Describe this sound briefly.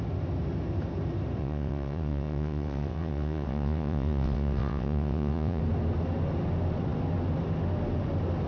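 Caterpillar hydraulic excavator's diesel engine running steadily under load as the arm and bucket work, heard close from the operator's cab.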